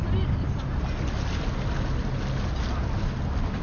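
Wind buffeting the microphone, a steady low rumble, with faint voices of passers-by behind it.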